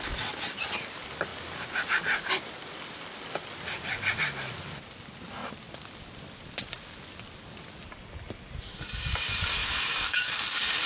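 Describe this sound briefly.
Pieces of sheep tail fat frying and sizzling in a hot wok, stirred with a wooden spatula.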